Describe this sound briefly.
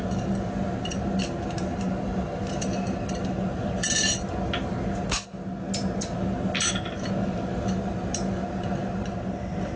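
Scattered sharp metal-on-metal knocks and clinks of a hammer, tongs and punch on a steel anvil.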